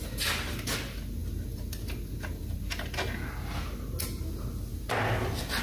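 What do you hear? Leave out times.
Scattered metal clicks and light knocks from handling parts at a Range Rover Classic's front brake caliper and hub.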